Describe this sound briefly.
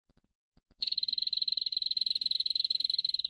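A high, rapid buzzing trill given in three bouts.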